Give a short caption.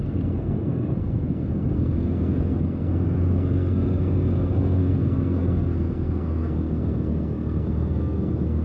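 Road vehicle engine running steadily while driving, under constant wind and tyre noise.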